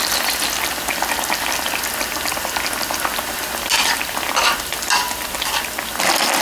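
Pork and broth simmering and sizzling in a frying pan with beaten egg added: a steady hiss. Wooden chopsticks click against the pan a few times about three and a half to four and a half seconds in, and the sizzle grows louder near the end.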